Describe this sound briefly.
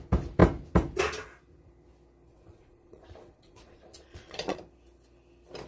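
Kitchen knocks and thumps.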